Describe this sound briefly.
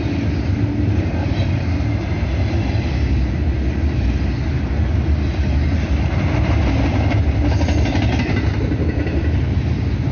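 Double-stack intermodal well cars of a freight train rolling past: a steady, loud low rumble of steel wheels on rail.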